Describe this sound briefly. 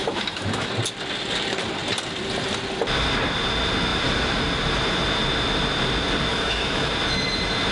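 Paper-handling printing and finishing machines running, feeding and moving printed sheets with a steady mechanical clatter. The sound changes character abruptly several times as different machines are heard.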